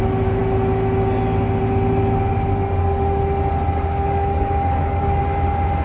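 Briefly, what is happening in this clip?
Inside a DAF DB250 Lowlander double-decker bus under way: a loud whine from the axle, climbing slowly in pitch as the bus gathers speed, over the steady low drone of the engine.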